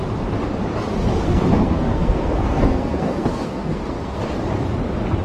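Sea waves washing against concrete breakwater blocks, with wind noise on the microphone.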